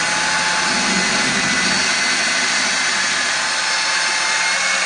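Power drill running steadily at one speed, its bit boring through the particle-board side of a closet organizer to open up a stripped screw hole. The motor gives a steady whine over a grinding hiss.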